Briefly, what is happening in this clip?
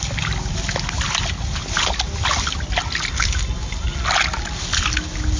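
Hands splashing and sloshing in shallow muddy paddy water in short, irregular splashes while groping for fish.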